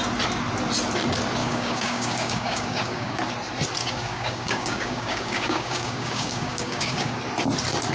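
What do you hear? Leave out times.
Two dogs play-wrestling on a hard floor: scattered clicks of claws and paws skittering, with scuffling, over a faint steady hum.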